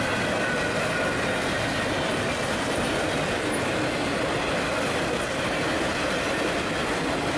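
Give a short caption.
Freight train rolling past.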